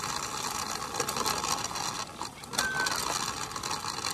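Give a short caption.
Shopping cart and manual wheelchair wheels rolling over parking-lot asphalt.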